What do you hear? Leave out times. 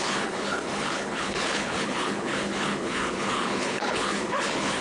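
Duster wiping across a marker board in repeated strokes.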